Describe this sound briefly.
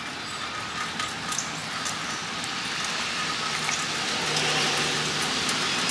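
Steady hiss of rain on a wet street, with four short, sharp louder sounds close by.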